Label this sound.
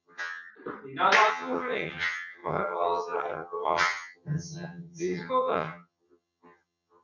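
hand claps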